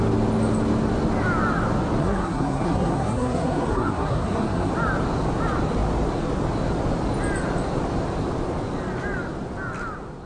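Birds calling, short curved calls repeated every second or two, with faint high chirps, over a steady wash of outdoor background noise; it all fades out near the end.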